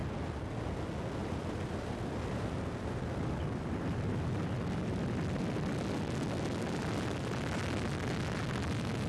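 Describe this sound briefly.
Soyuz rocket engines firing at launch.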